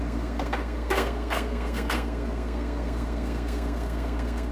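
Small steel hot-air nozzles clinking as they are set down on top of a rework station: a few sharp clicks within the first couple of seconds, then fainter ticks, over a steady low hum.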